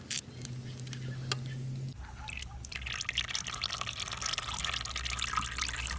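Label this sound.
oil draining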